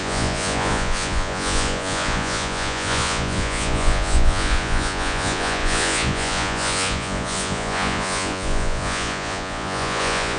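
Blackboard duster wiping chalk off a blackboard in quick, repeated rubbing strokes, with a dull bump about four seconds in.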